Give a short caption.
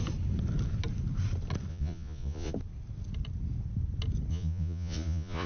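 Scattered clicks and knocks of a landing net and fish-gripping tool being handled on a plastic kayak deck, over a steady low rumble.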